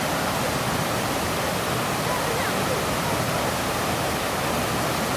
南山溪, 仁愛鄉南豐村, Nantou County - Streams and waterfalls
Waterfalls facing far away
Zoom H2n MS+XY +Sptial Audio